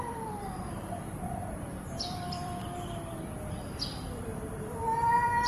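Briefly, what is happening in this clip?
Domestic cats in an aggressive standoff, yowling.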